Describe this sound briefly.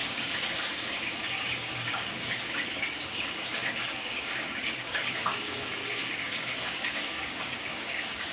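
Prawns dropped into hot mustard oil beside frying potatoes, sizzling and crackling steadily in the pan.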